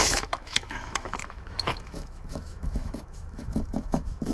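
Light clicks, taps and scratches of a steel tape measure being handled and a measurement being written on plastic house wrap, over a steady low rumble of wind on the microphone.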